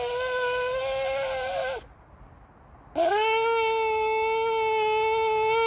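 A ram's-horn shofar blown in two long blasts. The first is already sounding and ends about two seconds in. The second starts about a second later, scooping up into a steady note, and is held until it cuts off near the end.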